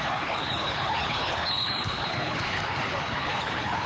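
Steady din of a large indoor volleyball hall with faint distant voices, and a couple of dull thumps of balls bouncing on the court floor, about one and two seconds in.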